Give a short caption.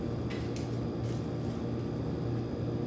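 Rubber spatula spreading banana bread batter in a foil-lined baking pan: a few short, soft scraping strokes over a steady low hum.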